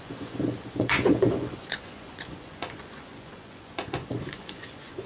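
Sharp click about half a second in, then a few lighter clicks and a run of small ticks, as the backstrap retaining pin is pushed with the Glock tool into a Glock 35 Gen 4's polymer frame, through the fitted beavertail backstrap.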